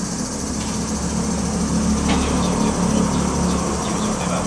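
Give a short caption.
A chorus of cicadas singing, a steady high-pitched shrill, with a low steady hum underneath.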